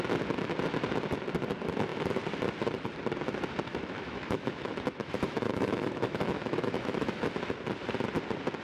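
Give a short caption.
Fireworks display.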